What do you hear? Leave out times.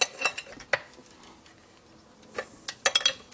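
Repeated sharp metallic clinks and clicks, coming in short clusters, from a wrench working a threaded crankshaft installer tool as the crankshaft of a 1970 Yamaha HS1 90cc twin is drawn into its crankcase.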